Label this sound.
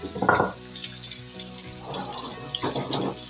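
frying food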